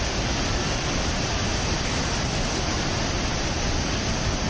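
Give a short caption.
Large waterfall pouring into a churning plunge pool.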